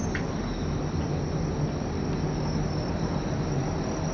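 Night insects, crickets, chirring steadily in a high-pitched band over a low, steady background hum, with a brief faint thump near the end.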